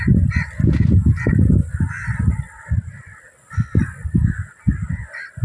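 Birds calling over and over, with low, irregular gusts of wind buffeting the microphone.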